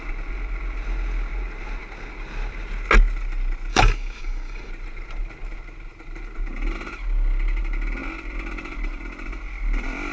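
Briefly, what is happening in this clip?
Off-road motorcycle engine riding a rough dirt trail, its revs rising and falling again and again, with a few sharp knocks and clatter, two close together early and two more later on.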